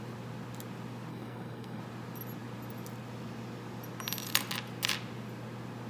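Small hard stamps and tools clicking and clinking against each other and the wooden tabletop as a hand sorts through them, with a cluster of clinks about four to five seconds in. A steady low hum runs underneath.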